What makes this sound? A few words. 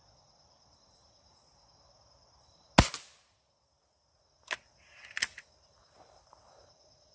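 air rifle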